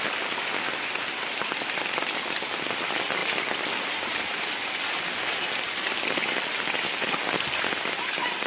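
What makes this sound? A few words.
rain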